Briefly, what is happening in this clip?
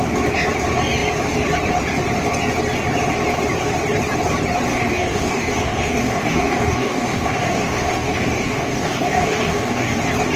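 A large flock of broiler chickens in a shed: a constant din of birds over a steady machine hum.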